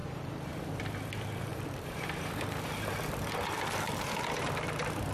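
Fat-tire full-suspension electric bike rolling over a dirt trail, its tires crunching and the bike rattling and clattering over the bumps, getting louder from about halfway through as it comes close, with a low thump near the end.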